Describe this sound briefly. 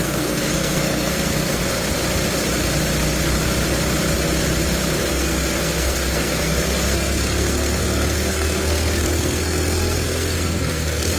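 Coleman mini bike's small single-cylinder four-stroke engine running under way.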